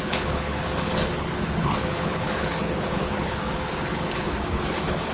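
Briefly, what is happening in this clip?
Operating-room background noise: a steady low hum with a faint tone that comes and goes, and a few soft clicks during the surgery.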